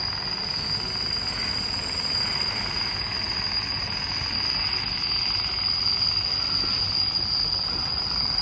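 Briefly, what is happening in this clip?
Insects droning outdoors: one steady, unbroken high-pitched note over a faint background hiss.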